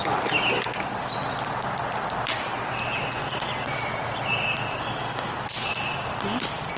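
Outdoor evening ambience: a wood fire crackling in a steel fire bowl with a few sharp pops, the loudest about two seconds in, while birds call faintly with short high notes in the background.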